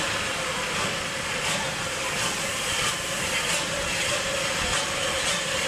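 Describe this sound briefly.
Passenger coaches rolling past, their wheels clicking rhythmically over the rail joints.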